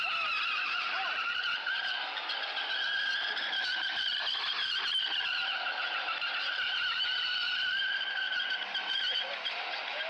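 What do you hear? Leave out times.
Pickup truck's rear tires squealing without a break as it spins donuts in its own tire smoke.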